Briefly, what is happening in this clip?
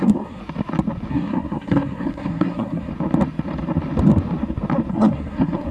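Snowboard sliding over snow, heard through a camera mounted on the board's nose.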